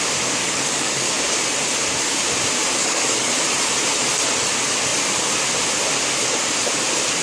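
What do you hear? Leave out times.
Heavy rain pouring down steadily on trees and the ground, a dense, even hiss.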